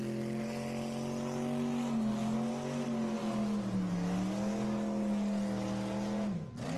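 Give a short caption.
Rat-rod pickup's engine held at high revs during a burnout, with the hiss of its spinning rear tyres.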